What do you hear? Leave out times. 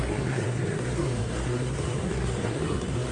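Steady rushing rumble of riding a motor scooter through traffic: wind on the microphone, road noise and the scooter's engine running underneath.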